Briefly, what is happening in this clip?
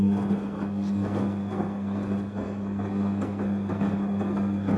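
Daewoo DWD-FT1013 front-loading washing machine in a cotton wash, its drum motor humming with water sloshing as the drum turns.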